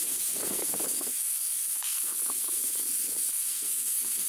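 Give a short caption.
Loud, steady high-pitched insect chorus with a faint pulsing chirp under it. Rustling and a sharp click come through it, from movement in a tree stand among the branches.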